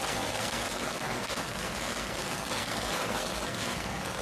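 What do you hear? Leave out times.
Sparks crackling.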